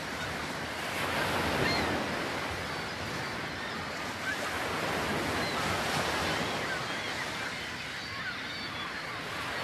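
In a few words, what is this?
surf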